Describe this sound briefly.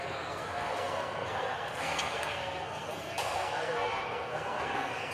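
Badminton rally in a large indoor hall: sharp racket strikes on the shuttlecock come at irregular intervals, with voices of players and onlookers echoing around the court.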